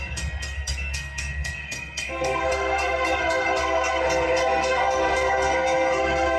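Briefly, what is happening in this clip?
A diesel freight locomotive's air horn sounds as the train approaches, several tones together.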